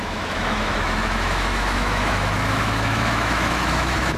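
Truck engine running and tyre and road noise, heard from inside the cab while driving. The sound steps up in loudness about half a second in and then holds steady.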